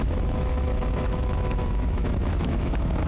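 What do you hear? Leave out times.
Subaru EJ22 flat-four engine in a VW bus, heard from inside the cab over road and wind noise.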